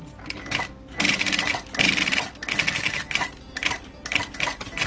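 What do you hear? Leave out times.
Industrial sewing machine stitching through leather.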